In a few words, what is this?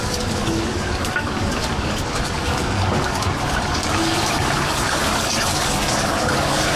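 frying food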